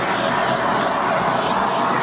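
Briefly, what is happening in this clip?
Handheld butane torch burning with a steady, even rushing hiss.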